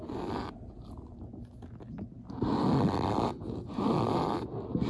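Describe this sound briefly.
Argo cornstarch squeaking and crunching as a spatula scoops and presses into a pile of the powder.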